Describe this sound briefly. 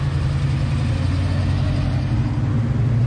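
Classic cars and hot rods driving slowly past one after another, their engines running with a low, steady exhaust note that swells as each car goes by.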